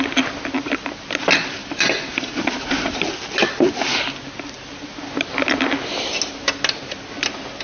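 Metal parts clicking and knocking as an EGR cooler is set by hand against a diesel engine's head and started onto its bolts: scattered light taps with a few sharper knocks.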